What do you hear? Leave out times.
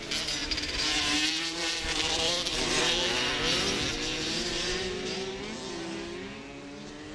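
Several small 65 cc two-stroke youth motocross bikes racing together, their engines overlapping as they rev up and drop back again and again through the corners and straights.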